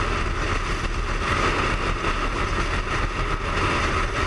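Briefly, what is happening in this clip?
Triumph Speed Triple's inline three-cylinder engine running steadily at cruising speed, mixed with the rush of wind on the bike-mounted microphone.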